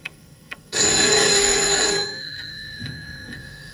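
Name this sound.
telephone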